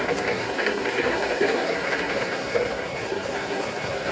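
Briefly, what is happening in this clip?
Deck-mounted diesel engine on a salvage barge running steadily at close range, a constant loud mechanical noise.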